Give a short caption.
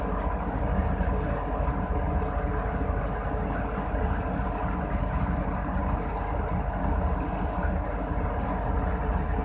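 A steady low background hum, unchanged throughout, with no distinct events standing out.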